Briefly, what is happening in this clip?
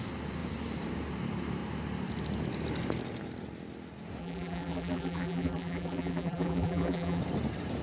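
Hitachi diesel-electric locomotive engine running steadily, a low pulsing rumble, heard from above the tracks.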